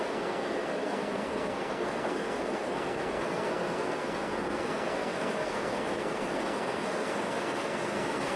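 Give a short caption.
Loaded tank cars of a Union Pacific freight train rolling across a steel girder bridge.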